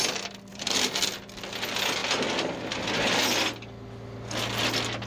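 Steel tow chain rattling and clanking in several bursts as it is handled and dragged while J hooks are set on the car, over a steady low hum.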